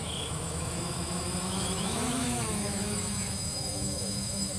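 Team-built quadcopter's four motors and propellers buzzing steadily while it sits on the ground, the pitch rising briefly about two seconds in.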